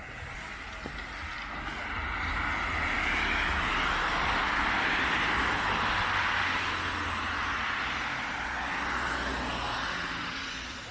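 Road traffic: a vehicle passing on the road alongside. Its noise swells over a few seconds, is loudest in the middle, and fades away near the end.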